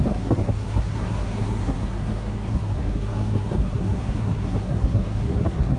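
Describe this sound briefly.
Small abra ferry boat's engine running steadily under way, a constant low hum, with wind buffeting the microphone and frequent short crackles of water against the hull.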